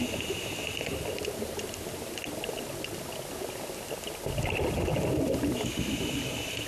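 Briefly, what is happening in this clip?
Scuba breathing through a regulator underwater.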